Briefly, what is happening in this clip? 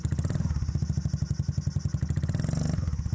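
Honda Forza Z big scooter's 249 cc single-cylinder four-stroke engine idling with a rapid, even pulsing exhaust beat through a twin stainless aftermarket muffler.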